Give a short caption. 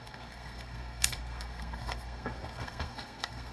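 Small screwdriver working the screws out of an alarm clock's plastic case: scattered light clicks and taps of metal on screw and plastic, a few sharper ones, over a steady low hum.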